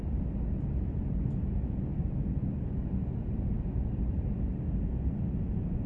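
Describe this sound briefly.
Steady cabin noise inside an Airbus A320-family airliner on descent: a deep, even rumble of the jet engines and airflow around the fuselage.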